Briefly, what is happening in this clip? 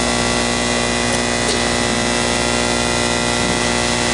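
Steady electrical mains hum with a light hiss, unchanging throughout.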